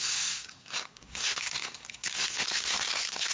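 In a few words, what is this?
card pack wrapper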